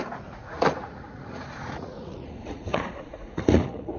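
Skateboard being ollied up onto a concrete loading-dock ledge: four sharp clacks of the tail popping and the wheels and deck landing on concrete.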